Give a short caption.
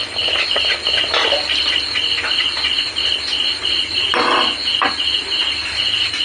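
A steady chorus of insects trilling in fast, even pulses at two high pitches, with a few sharp knocks.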